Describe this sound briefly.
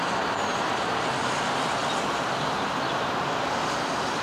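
Continuous road traffic noise: a steady rush of tyres and engines from vehicles passing on the road, with faint engine drones rising and fading as individual vehicles go by.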